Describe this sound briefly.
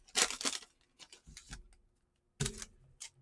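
Foil wrapper of a trading-card pack crinkling and tearing as it is opened and the cards are slid out.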